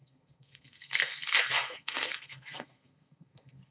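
A trading-card pack wrapper being torn open and crinkled by hand, an uneven rustling tear lasting about two seconds.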